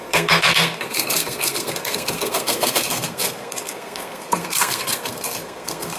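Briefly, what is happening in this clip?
Thin sheet-metal mould band rattling and scraping against concrete as it is peeled off a cast concrete weight plate, in irregular clattering bursts.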